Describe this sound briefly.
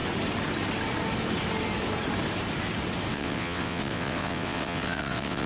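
Steady, even outdoor hiss like light rain or running water, with a few faint short high chirps here and there.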